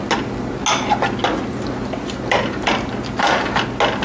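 Serving utensil clinking and scraping against a glass baking dish while cutting and lifting out portions of lasagna: a series of sharp, irregular clicks and knocks, the loudest about three and a half seconds in and at the end.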